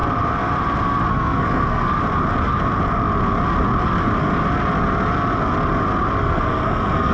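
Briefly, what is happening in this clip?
305 sprint car's V8 engine at racing speed, heard from on board the car. The engine note holds high and steady, with small rises and falls in pitch through the laps.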